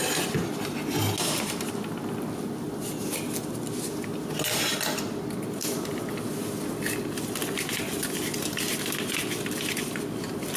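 Light clicks and taps of small frame parts and tools being handled while self-tapping screws are driven into a 3D-printed part, a few sharper knocks among many small ticks, over a steady low background hum.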